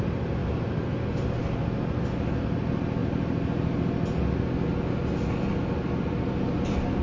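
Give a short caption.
Mercedes-Benz O530 Citaro city bus heard from inside the passenger cabin while driving: steady diesel engine and drivetrain drone with road noise and scattered clicks and rattles.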